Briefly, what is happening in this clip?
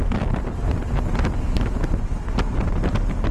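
Cabin sound of a 2015 Scion FR-S's 2.0-litre flat-four engine at racing speed, with heavy wind and road noise. It pulls hard up through the gears.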